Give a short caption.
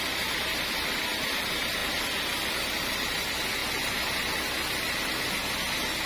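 Large band sawmill running, its blade sawing lengthwise through a big log with a steady, loud whine.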